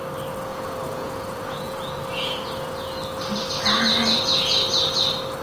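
A small animal chirping: a quick run of about ten high chirps, roughly five a second, about halfway through, with a few scattered chirps just before. A faint steady hum runs underneath.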